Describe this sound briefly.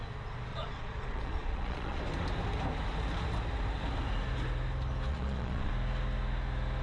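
Sherp ATV's diesel engine heard from inside the cab, running steadily under load as the machine pushes through brush and deep snow, its pitch shifting a few times. Scattered sharp cracks and knocks sound as branches break and strike the cab.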